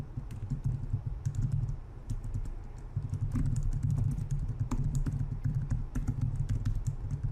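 Typing on a computer keyboard: quick, irregular keystrokes in runs, with a short pause about two seconds in.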